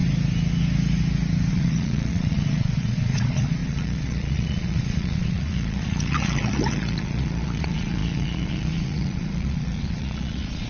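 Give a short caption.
Steady low outdoor rumble with a few soft splashes of pond water as a man wades and works his hands along the muddy bank.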